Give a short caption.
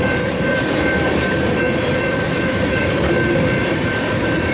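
Tank cars of a freight unit train rolling steadily past, with continuous wheel-on-rail noise and a steady high-pitched tone running over it.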